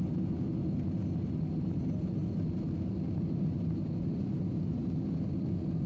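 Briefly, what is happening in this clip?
Airbus A321 jet engines and airflow heard from inside the cabin during takeoff and initial climb: a loud, steady low rumble.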